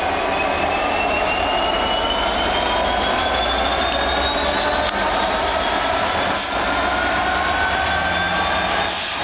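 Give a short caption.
Pair of GBRf Class 66 diesel locomotives passing slowly: their wheels squeal in long high-pitched tones that slowly rise and fall, over the low rumble of the two-stroke V12 diesel engines.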